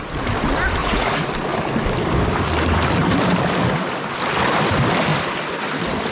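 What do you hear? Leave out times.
Sea surf washing against a rocky shore, swelling and easing in surges, with wind buffeting the microphone.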